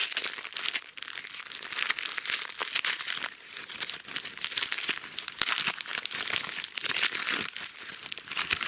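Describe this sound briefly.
Christmas wrapping paper being torn open and crumpled by hand.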